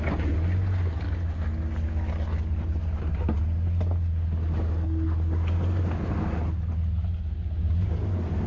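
Jeep engine running low and steady as it crawls over a rock obstacle, with a few sharp clicks.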